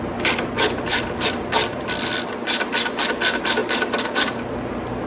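Socket ratchet wrench clicking as a 10 mm bolt holding a motorcycle's plastic side fairing is loosened: a run of quick ratchet clicks that stops about four and a half seconds in.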